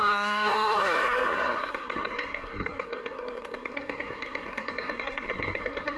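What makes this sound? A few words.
chainsaw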